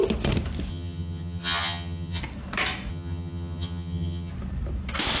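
Clicks and knocks as the polycarbonate lid and steel jar of a mixer grinder are handled and fitted onto the base, then about five seconds in the mixer grinder's motor starts with a sudden loud rush, grinding a jar of dry-roasted whole spices into powder.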